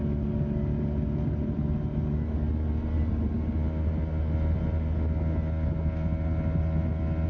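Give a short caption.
Small tiller-steered outboard motor running steadily as it drives a small boat across open water.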